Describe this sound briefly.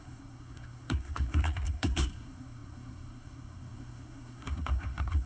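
Typing on a computer keyboard.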